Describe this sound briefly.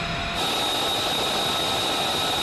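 Flight-line machinery noise: a steady high whine over a rushing hiss, jumping abruptly in loudness and tone several times.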